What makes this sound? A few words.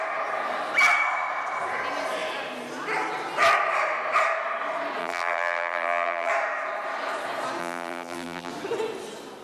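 dog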